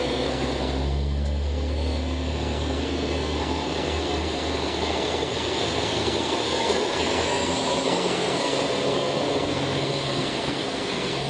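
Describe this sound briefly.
A KiHa 47 diesel railcar set pulling away from the platform, its engines and running gear rumbling and slowly growing louder as it gets under way.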